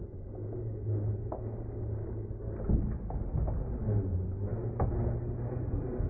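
Radio-controlled Axial Jeep Cherokee crawler driving: a steady low drone broken by about four sharp knocks, the loudest a little past two and a half seconds in.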